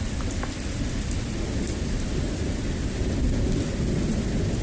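Low rumble of thunder fading away, with light rain falling.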